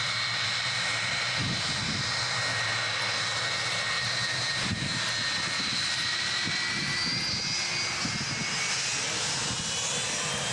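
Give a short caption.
Boeing 757-200's twin jet engines running at low power as the airliner lines up, a steady high whine over a broad roar.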